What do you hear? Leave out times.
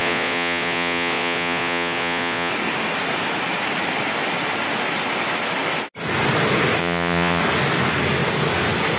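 Muddy floodwater rushing down a swollen hill stream and pouring over rocks: a steady, loud rush of water.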